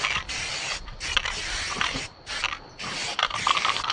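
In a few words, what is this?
spray paint can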